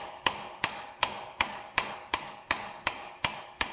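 Quick, even taps on a steel shift fork in a Monarch lathe gearbox, nearly three a second, each with a short metallic ring. The tapping is working a stuck retaining pin out of the fork.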